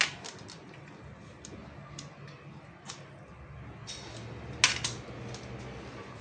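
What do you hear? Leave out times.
Handheld vegetable peeler scraping a raw potato, with irregular sharp clicks and taps against a metal tray.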